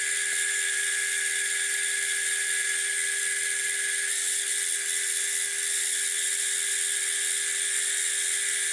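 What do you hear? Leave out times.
Small benchtop metal lathe: a few light clicks.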